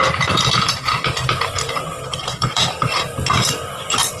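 Irregular metallic clinks and knocks as the 13 mm steel bolts are unscrewed and pulled from a Tata Zest gearbox's rear cover and the cover is worked loose from the casing.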